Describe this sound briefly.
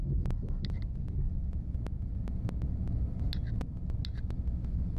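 CTA 2600-series rapid transit cars rumbling as they run along a station platform, with scattered sharp clicks throughout.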